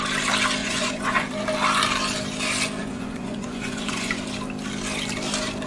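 A metal spoon stirring broth in an enamelled Dutch oven, the liquid swishing and sloshing for about three seconds, then more lightly, over a steady low hum.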